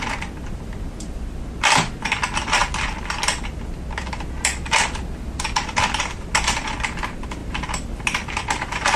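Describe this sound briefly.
A plastic 3x3 Rubik's cube being turned by hand: quick, irregular clicking and clacking as the layers rotate and snap into place, coming in clusters with a few louder clacks.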